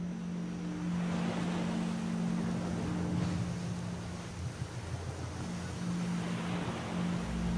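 Waves and wind rushing steadily, with a strong, steady low hum underneath that fades briefly past the middle and comes back.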